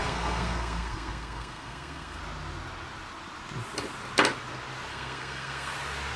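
Wireless grill thermometer and its probe cables being handled on a wooden table, with one sharp knock about four seconds in and a smaller one just before it. A steady hiss and low hum run underneath.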